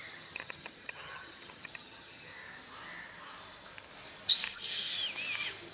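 A single loud, high-pitched squeal lasting about a second, falling in pitch near its end, over a faint steady background with a few light clicks.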